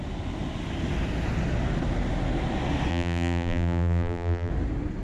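A car passing on the street: tyre and engine noise swells to a peak about three seconds in, then fades, over a low steady traffic rumble.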